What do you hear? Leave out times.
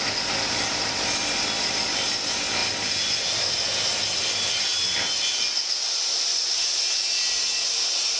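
An angle grinder with a segmented diamond blade cutting into a brick wall, a steady dense grinding noise.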